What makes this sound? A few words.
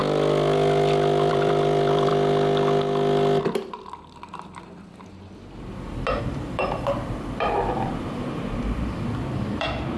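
espresso machine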